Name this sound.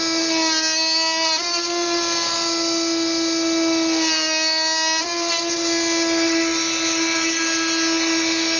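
oscillating multi-tool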